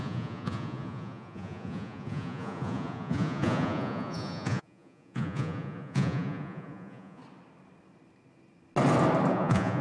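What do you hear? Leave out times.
A basketball bouncing on a hardwood gym floor, a string of sharp thuds, each ringing on in the big hall. The sound breaks off and restarts abruptly several times.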